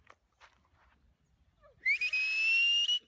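A loud whistle lasting about a second, about one and a half seconds in: it sweeps up sharply, then holds on a high steady note that creeps slightly upward. A few faint clicks come before it.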